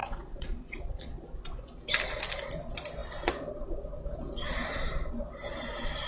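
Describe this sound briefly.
Close handling noise.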